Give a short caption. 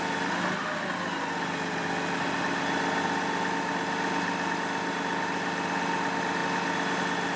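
Sterling Bullet bucket truck's Cummins inline-six diesel idling with the PTO engaged, driving the hydraulics while the Altec AT37-G boom is lowered.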